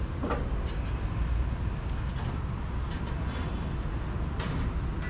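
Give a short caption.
Steady low street rumble, with scattered sharp crunches as a cat chews dry cat food kibble.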